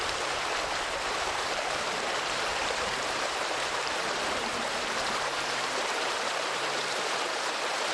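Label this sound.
river water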